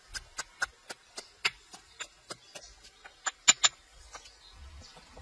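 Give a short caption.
A cooking utensil stirring dry food in a pot.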